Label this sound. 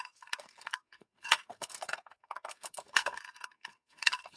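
microphone stand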